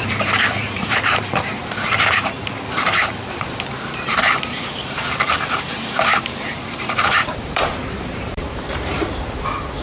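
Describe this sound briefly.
Cleaver slicing raw fish fillet on a thick wooden chopping block.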